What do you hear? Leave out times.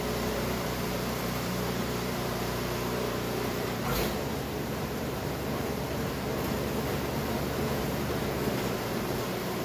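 Two-stage snowblower's small gasoline engine running steadily, just started.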